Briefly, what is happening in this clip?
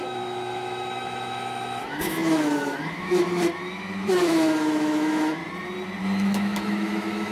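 Whine of an electric mini loader's motor and hydraulic pump working the bucket with a heavy load of sand. The pitch drops and rises several times as the load changes.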